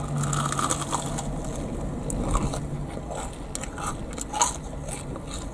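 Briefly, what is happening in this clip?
A person biting into a crispy battered, deep-fried pizza (a pizza crunch) and chewing it, with scattered crunches of the hot, crisp batter.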